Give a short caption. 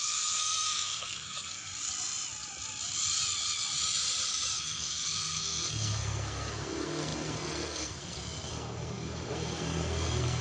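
Radio-controlled scale Jeep crawler driving over dirt and sticks, its small electric motor and gears whining and wavering in pitch with the throttle, with a lower rumble now and then.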